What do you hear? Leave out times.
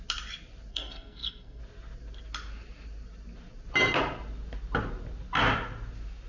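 Steel knife and fork scraping and clinking on a ceramic plate while cutting boiled meat.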